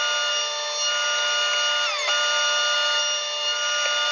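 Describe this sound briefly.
Table saw with a stacked dado blade running with a steady whine of several pitches while cutting a wide notch in a board.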